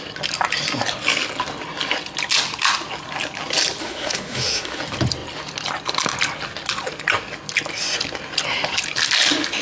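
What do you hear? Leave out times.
Spoons and fingers clinking against ceramic bowls as fuchka (pani puri) are dipped and filled with sour water: irregular sharp clicks with small liquid splashes and dripping.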